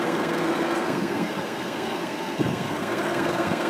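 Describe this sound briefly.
Metal lathe running while a tool bit cuts spline teeth into a steel axle shaft: a steady mechanical whir with a hum that drifts up and down in pitch.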